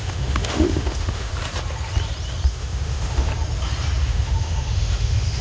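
Outdoor ambience: a steady, fluctuating low rumble, like wind on the microphone, with a few light clicks and rustles.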